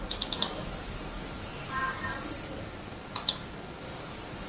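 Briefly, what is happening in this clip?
Computer mouse button clicking.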